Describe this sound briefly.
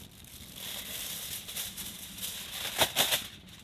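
Aluminium foil crinkling in short bursts as squash slices are slid off a wooden cutting board onto it, with a few separate sharp clicks.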